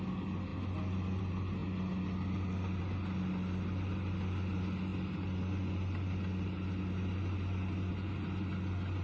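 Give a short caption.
Kubota DC-70 rice combine harvester's diesel engine running steadily under load while harvesting, a constant low drone with its threshing machinery.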